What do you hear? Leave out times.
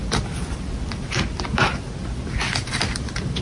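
Playing cards being slid and tapped into place in a fanned-out hand on a wooden tabletop: a few faint, light clicks and taps.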